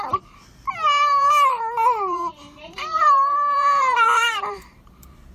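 A small child crying in long, high-pitched wails: one trails off just after the start, then two more of about a second and a half each, falling in pitch at the end.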